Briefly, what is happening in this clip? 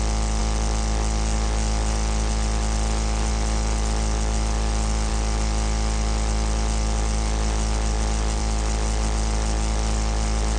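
A steady low electrical hum and buzz, unchanging throughout, with no other sound over it.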